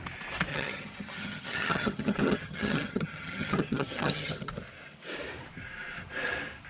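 Close rustling and scraping of clothing and gear, with irregular sharp clicks and knocks, as the player shifts and moves behind a log barricade.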